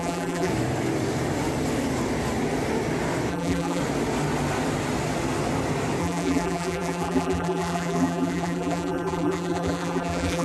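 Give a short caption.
Dirt Super Late Model race cars' V8 engines running at racing speed around the track, a loud, steady engine drone without let-up.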